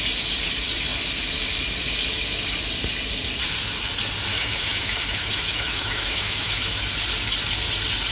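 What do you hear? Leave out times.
Steady kitchen hiss of a running tap and food frying in oil in a pan.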